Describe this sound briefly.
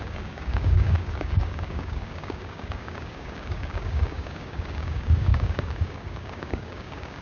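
Steady rain falling.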